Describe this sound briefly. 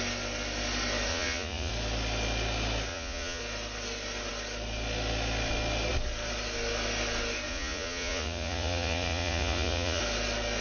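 Bench grinder motor running with a steady hum while a small metal part is pressed against the spinning wheel, giving a rasping, scraping grind that comes and goes.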